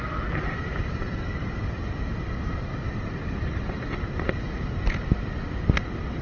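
Small boat's engine running under way, with wind buffeting the microphone. Several sharp knocks come in the second half.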